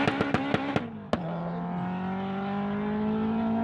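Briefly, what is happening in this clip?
Honda VTEC four-cylinder engines at full throttle in several cut-together clips, the engine note rising through each gear and dropping at every shift.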